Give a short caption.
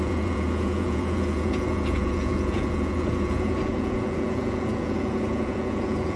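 Cat 305.5 mini excavator's diesel engine running steadily while the arm and bucket work through brush.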